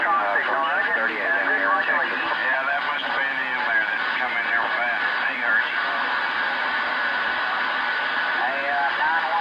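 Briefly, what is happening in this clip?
Galaxy DX2517 CB radio receiving channel 38 lower sideband: several garbled, warbling sideband voices talking over one another through static, with a steady whistle under them. It is the sound of an overcrowded call channel where nobody can be understood.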